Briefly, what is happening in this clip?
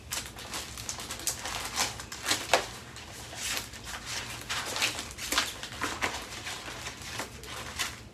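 Scattered rustling and light clicks of someone rummaging through a pile of sheets and craft supplies, searching for a 5×7 letter stencil.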